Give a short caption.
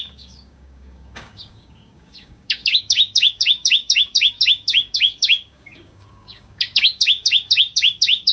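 Bar-winged prinia (ciblek) singing.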